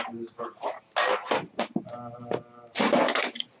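Sharp clicks and knocks of a The Cup hockey card tin being opened and handled: its lid lifted off and the box set down, with a cluster of knocks near the end.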